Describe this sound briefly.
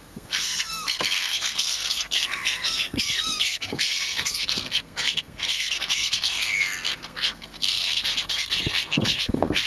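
A flock of gulls calling over and over, many short harsh calls overlapping into a continuous clamour, as the birds crowd in to be fed.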